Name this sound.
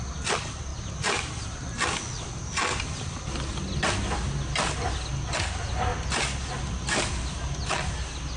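chopping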